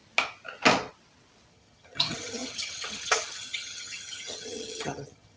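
Two short knocks, then a bathroom tap running for about three seconds before it is turned off.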